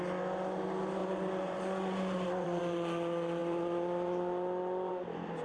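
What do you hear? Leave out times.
Tatuus Formula Renault 2000 single-seater's 2.0-litre four-cylinder Renault engine revving hard on a hill-climb run.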